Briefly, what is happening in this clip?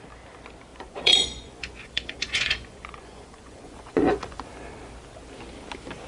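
Scattered metallic clinks and knocks as a replacement starter motor is worked down into a Honda Odyssey's engine bay, bumping against engine parts.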